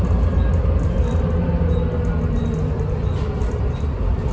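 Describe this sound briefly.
Volvo B7TL bus's six-cylinder diesel engine and ZF automatic gearbox heard from inside the passenger saloon while the bus is under way, with a low engine rumble and a gearbox whine that rises and falls in pitch as the bus pulls away and changes gear.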